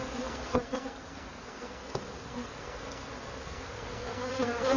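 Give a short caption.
Steady buzzing of a European dark honey bee (Apis mellifera mellifera) colony over an opened hive. A few short sharp knocks break through now and then as the wooden frames are handled.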